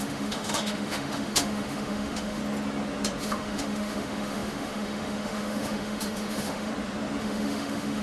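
Floor-standing drill press running with a steady motor hum. A few light metallic clinks sound in the first few seconds as the steel bracket and drill chips are handled on its table.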